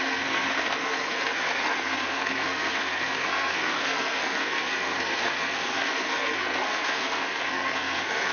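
Portable band sawmill's engine running steadily.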